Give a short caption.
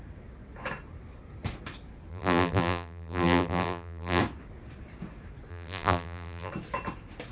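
Hand file rasping across the cutting teeth of a chainsaw chain in short strokes. The strokes come in sets of three to five.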